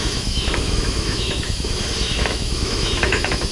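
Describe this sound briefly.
A T-handle hex key turning the knockout tool's set screw, giving a few faint, irregular light clicks.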